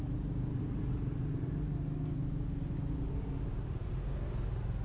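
City street traffic: car and motorcycle engines idling close by, a steady low hum.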